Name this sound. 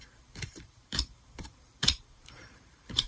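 trading cards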